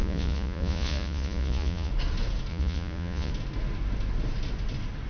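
Steady low rumble of a moving double-decker bus's engine and road noise, heard from inside the bus, with brief rattles about one and two seconds in.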